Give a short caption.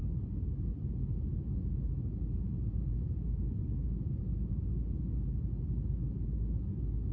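Steady low rumble of engines and rushing air inside the cabin of a Lufthansa Airbus A321 airliner in flight.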